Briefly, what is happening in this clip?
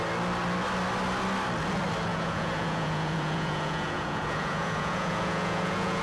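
Race car engine running at full racing effort, heard from the car's own onboard camera. Its pitch climbs through long pulls and drops back several times as the car accelerates along straights and slows for corners.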